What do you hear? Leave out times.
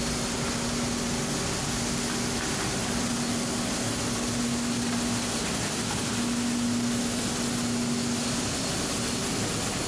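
Bucher CityCat compact street sweeper running: its engine and suction fan give a steady hum over an even hiss of brushes and suction.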